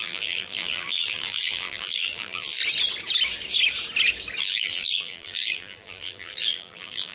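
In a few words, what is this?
budgerigar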